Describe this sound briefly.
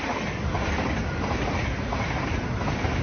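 Elizabeth line Class 345 electric train passing close through the platform, its wheels clattering over the rail joints with some wheel squeal.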